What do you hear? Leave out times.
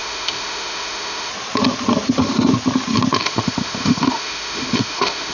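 A young macaque chewing lotus fruit.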